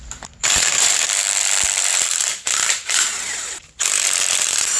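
Impact wrench hammering in four bursts, the first about two seconds long and the third quieter, breaking loose the bolts that hold the stator to the stator plate in a snowmobile engine's flywheel housing.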